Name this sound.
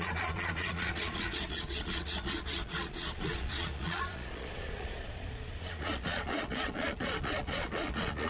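hand saw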